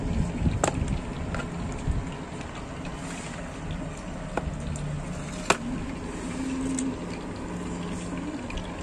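Steady sizzling of fish frying in oil under the lid of a small electric frying pan, with a few sharp clicks of metal tongs against a plastic bowl, the loudest about five and a half seconds in.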